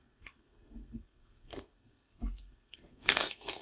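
Small clear zip-lock plastic bag being handled: a few faint light rustles and ticks at first, then a louder stretch of plastic crinkling in the last second.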